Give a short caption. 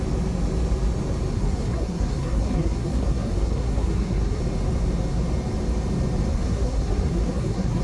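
Boeing 717's Rolls-Royce BR715 turbofan engines heard from inside the cabin, running steadily at low power while the jet rolls on the ground, with a deep rumble under faint steady high tones.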